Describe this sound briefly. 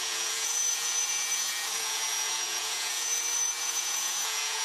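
A CNC machine's router spindle cutting slots in plywood, with a steady high whine that dips slightly in pitch now and then as the bit takes the cut. A shop vacuum runs alongside, drawing off the dust.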